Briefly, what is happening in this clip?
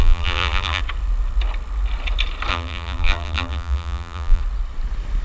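Steady low rumble of wind buffeting a head-mounted camera's microphone.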